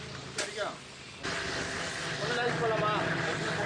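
A click, then an electric blender at a juice stall switches on about one and a half seconds in and runs steadily with a motor whine, churning a juice mix. Voices are heard over it.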